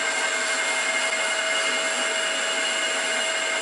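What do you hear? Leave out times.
End mill on a CNC mill cutting power slots into a cast-iron flathead Ford engine block: a steady spindle whine with the noise of the cut.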